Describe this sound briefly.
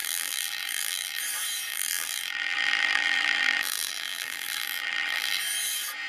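Double bench grinder's abrasive wheel grinding the steel blade of an old meat axe, reshaping its profile: a steady gritty hiss over the motor's faint hum, with four louder surges as the steel bites harder into the wheel.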